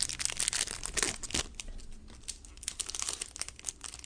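Trading-card pack wrapper being torn open and crinkled by hand: a dense, irregular crackling that is busiest in the first couple of seconds, then thins to scattered crinkles.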